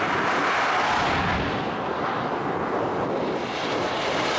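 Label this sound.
fire engine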